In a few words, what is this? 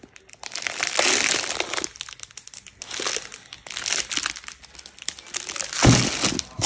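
tissue paper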